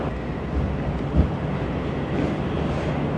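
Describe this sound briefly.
Press camera shutters clicking over steady room noise.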